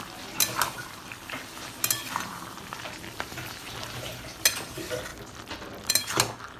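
Fish head curry with potatoes and onions sizzling in a metal kadai as it is stirred with a metal spatula. The spatula scrapes and knocks against the pan several times. The curry is frying in the water the onions have given off.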